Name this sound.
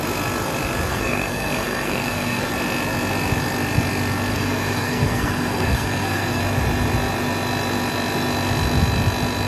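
compressor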